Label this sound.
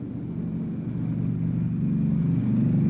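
aircraft engines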